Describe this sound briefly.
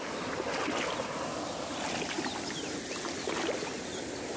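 Monsoon-swollen river floodwater rushing steadily, with a couple of faint clicks.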